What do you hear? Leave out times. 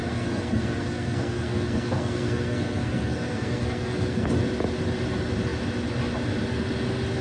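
Samsung front-loading washing machine running with one towel in the drum.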